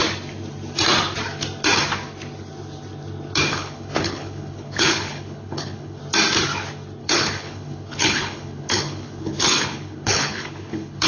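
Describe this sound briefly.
Metal spoon knocking and scraping against a ceramic plate while mixing raw chicken pieces in their marinade.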